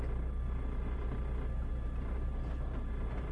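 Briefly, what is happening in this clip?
Diamond DA-20's piston engine and propeller running at low taxi power, a steady drone heard from inside the cockpit.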